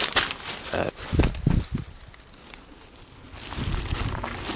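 Plastic rubbish bags and bread wrappers crinkling and rustling in irregular handfuls as a hand rummages through a bin. From about three and a half seconds in, a steady low outdoor rumble comes in.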